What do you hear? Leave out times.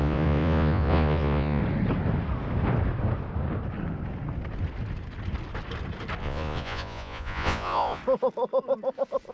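Wind buffeting a helmet camera's microphone and mountain-bike tyres rattling over a loose dirt and gravel trail on a fast descent, the noise swelling as speed builds.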